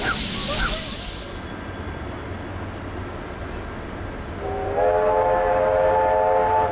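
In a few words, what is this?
steam whistle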